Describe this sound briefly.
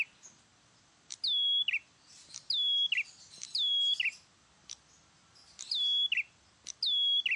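Red-headed prenjak (prenjak kepala merah) calling 'tirr tiirr'.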